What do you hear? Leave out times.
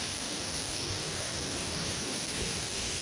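Steady rushing noise, even throughout, with a low rumble underneath.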